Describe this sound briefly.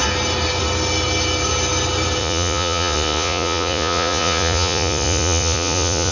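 Table saw running steadily and ripping a thick hardwood board, with a steady motor hum under the cutting noise.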